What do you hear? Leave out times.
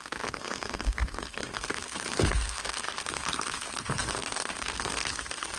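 Footsteps crunching on a loose gravel trail: a continuous crackle of small grinding clicks with soft, irregular low thuds of footfalls.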